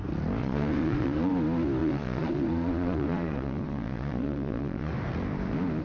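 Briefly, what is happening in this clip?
Motocross bike engine heard from on the bike, revving hard and easing off again and again as it is raced, its pitch climbing and falling with the throttle and gear changes.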